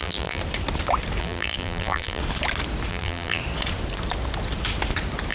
Small Shelter Cave, Don Robinson State Park, Cedar Hill, Missouri, USA - Don Robinson Small Cave Shelter
Recording within a small cave shelter in Don Robinson State Park. St. Louis entrepreneur Don Robinson, creator of Jyro Cola and Off stain remover, bequeathed his land in what was once remote Jeffco to the Missouri state park system. His bachelor hillbilly hideaway contained a cement pond where he would entertain weekend guests surrounded by stone arches rescued from the former Gaslight Square entertainment district of St. Louis. In an underground bunker with views into the swimming pool, he produced his soft drink and stain remover. The bunker, pool and arches have been replaced by a scenic overlook. His 100 year old stone house still stands, though I suspect it will likely succumb to becoming a rental facility, hosting weddings, with the beautiful LaBarque Hills serving as the photogenic background to the festivities. A nausea-inducing roller coaster of a ride will get you and your passengers to the park in Byrnesville.
Missouri, United States, May 2021